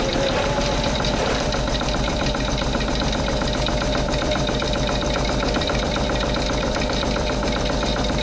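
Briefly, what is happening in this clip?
Miele Softtronic toy washing machine running its small motor, with a fast even pulsing from the turning drum. The motor's pitch rises as it starts up.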